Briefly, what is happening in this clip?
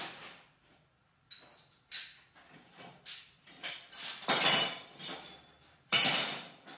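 Metal clinks and knocks of tools and bolts as front suspension hardware is refitted on a car, some with a brief metallic ring.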